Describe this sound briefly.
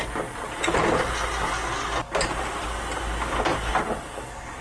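Sony CDP-CE335 five-disc carousel CD player's turntable and loading mechanism moving on their own: faint motor whirring with scattered clicks as it hunts for position. The owner suspects oxidized drawer in/out position switches that misreport the drawer status to the microprocessor.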